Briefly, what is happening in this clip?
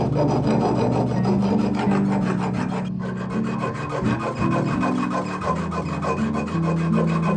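Hand-held flat metal file scraping back and forth over the steel edge of a Wisent axe head, smoothing the curved beard cut-out. It goes in repeated strokes.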